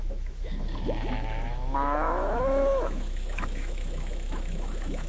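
A cow mooing once, a long call that rises in pitch and drops at the very end.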